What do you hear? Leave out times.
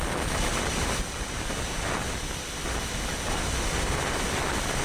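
Wind rushing and buffeting over the microphone of a camera riding on a radio-controlled F-22 model jet in flight, with the steady whine of its two 70 mm electric ducted fans underneath.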